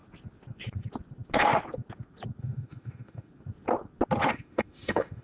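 Scattered light knocks and taps in a classroom, with a short noisy burst about one and a half seconds in and a cluster of taps near the end.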